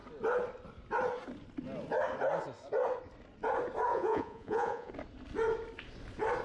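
A dog barking over and over, a quick run of short barks about one or two a second.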